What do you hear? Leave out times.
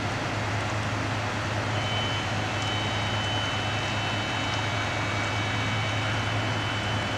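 Steady low hum of an idling vehicle engine under a constant outdoor noise.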